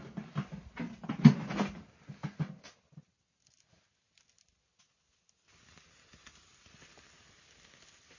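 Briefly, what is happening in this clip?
Cooking sounds: irregular clinks and knocks of utensils against pots and pans.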